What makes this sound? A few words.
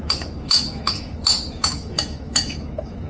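fork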